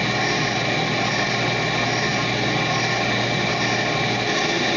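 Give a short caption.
Steady hum of running reef-aquarium equipment, its pumps and fans, made of several fixed tones.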